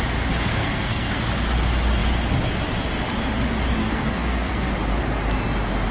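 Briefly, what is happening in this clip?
Street traffic: cars and other vehicles running steadily past.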